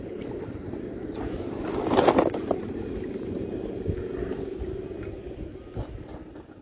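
Wind buffeting the microphone over choppy lake water lapping against an inflatable boat, with one louder rush about two seconds in; it fades near the end.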